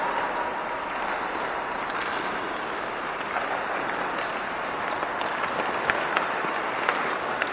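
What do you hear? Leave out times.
Indoor ice rink noise during hockey drills: a steady hiss of skate blades on the ice.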